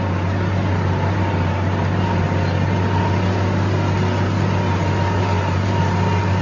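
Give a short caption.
Farm tractor's diesel engine running steadily under load while it pulls a disc harrow through the field.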